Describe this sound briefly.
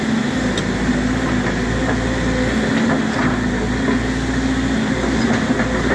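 Volvo EC210D crawler excavator's diesel engine running steadily under load while the machine digs with its bucket, with a few sharp knocks.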